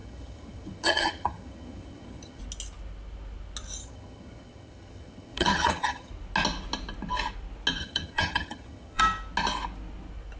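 Metal cutlery clinking and knocking against dishes: a short clatter about a second in, a few faint ticks, then a quick run of clinks in the second half.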